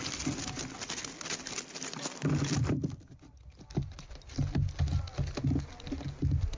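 A spinning reel cranked with fine rapid clicking while a rainbow trout is played on the line from a kayak. From about two seconds in come irregular dull knocks and bumps against the kayak as the fish is brought to the net.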